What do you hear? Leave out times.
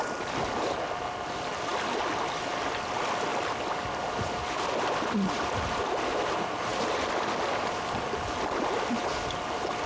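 Steady outdoor background noise with a faint steady hum through it and a few soft knocks.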